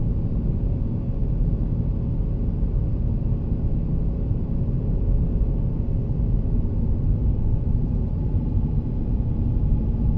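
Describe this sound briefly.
Car driving up a mountain road, heard from inside the cabin: a steady low rumble of engine and tyres.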